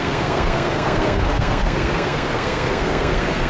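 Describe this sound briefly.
Steady hiss of background noise.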